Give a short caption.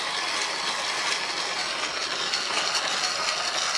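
Stanley No. 8 plane blade being ground on a treadle-driven sandstone grinding wheel.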